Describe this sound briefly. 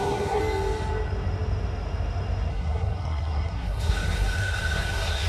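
Norfolk Southern diesel freight locomotives (an EMD SD70 leading an SD70ACe and a GE ES40DC) approach and pass close by with a heavy, building engine rumble.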